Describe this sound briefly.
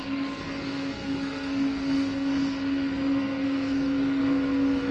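Boeing 777-200 airliner's twin jet engines idling as it taxis past: a steady engine hum with several whining tones.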